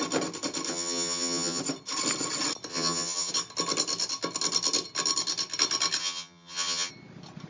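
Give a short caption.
A tool scraping and cutting into a spinning wooden workpiece on a wood lathe.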